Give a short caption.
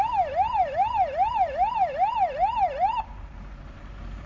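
Fire engine siren from a GES 110 signal generator through its two YD 100B loudspeakers.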